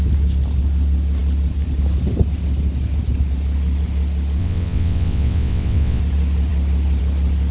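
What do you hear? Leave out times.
Audi S4's supercharged 3.0-litre V6, fitted with a smaller EPL supercharger pulley, stage 2 tune and AWE Touring exhaust, idling steadily.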